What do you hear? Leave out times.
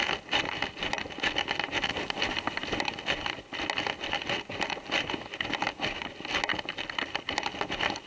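Footsteps crunching and shuffling through a thick layer of dry fallen leaves, with a constant rustle and irregular sharp crackles.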